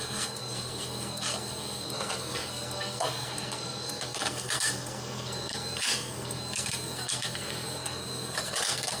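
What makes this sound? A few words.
suppressed gunshot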